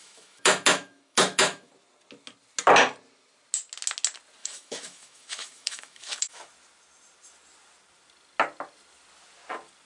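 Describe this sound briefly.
Wooden drill handle and threaded steel bolt handled with gloved hands on a wooden workbench: scattered clicks and knocks as the parts are set down, picked up and fitted together.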